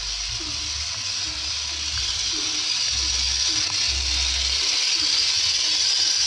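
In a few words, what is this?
RC car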